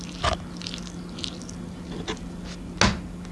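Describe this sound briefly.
Raw duck breasts handled and flipped on a wooden cutting board.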